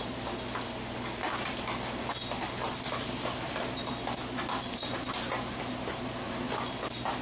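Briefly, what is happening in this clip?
A dog walking in boots, its booted paws making irregular light taps and scuffs, over a steady low hum.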